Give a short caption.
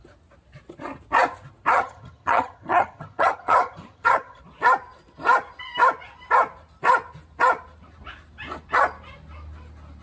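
Dog barking at a wire cage trap in short, sharp barks, in irregular runs with brief pauses.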